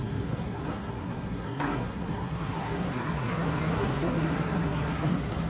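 Steady roadside traffic noise, with the low rumble of a vehicle engine running close by. There is a single short knock about one and a half seconds in.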